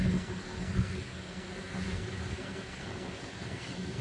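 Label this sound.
freight train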